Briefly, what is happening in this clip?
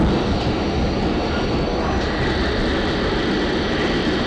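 R44 subway car running at speed, heard from inside the car: a loud, steady rumble of wheels and running gear on the rails, with a steady high whine above it.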